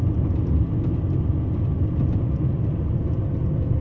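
Steady low rumble of a Scania 113 truck's diesel engine and tyre noise, heard inside the cab while driving.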